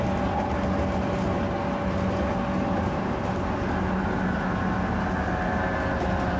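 Interior of a JR Central 211 series 5000 electric train car standing still, with the steady hum of its onboard equipment. A higher, thin whine joins the hum about halfway through.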